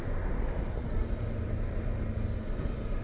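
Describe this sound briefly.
Ride noise from a Kawasaki Versys X300 motorcycle on the move: steady wind rush over the helmet microphone with the parallel-twin engine running underneath.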